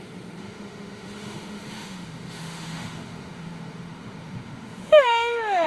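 A young woman crying: about five seconds in she lets out a loud wail whose pitch bends and then slides down, over the low, steady hum of a car cabin. She is groggy from anesthesia after having her wisdom teeth pulled.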